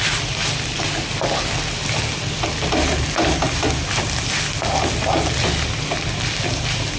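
Wooden spatula scraping and knocking against a metal kadhai in irregular strokes as boiled radish is stirred into the masala, over a steady sizzle of frying spices.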